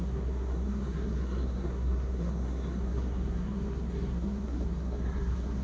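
A steady low hum with a faint hiss above it, unchanging, from the room's background noise.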